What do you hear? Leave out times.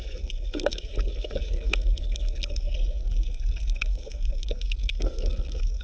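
Underwater ambience.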